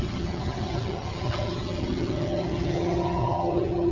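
Steady low rumble of road traffic heard from inside a parked car, swelling slightly in the second half with a faint engine note.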